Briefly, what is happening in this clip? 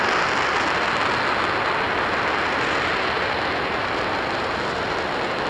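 RS-25 liquid-hydrogen/liquid-oxygen rocket engine firing.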